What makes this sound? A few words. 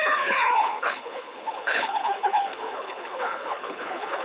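chicken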